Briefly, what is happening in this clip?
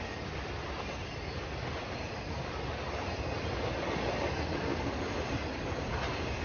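BNSF double-stack intermodal freight cars rolling past, their steel wheels running on the rails in a loud, steady rumble.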